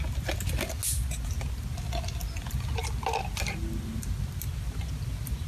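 Light clicks and taps of food being prepared by hand, with jars, chilies and crab shells being handled, over a steady low rumble. There is a brief hiss about half a second in and a small cluster of clicks a little past the middle.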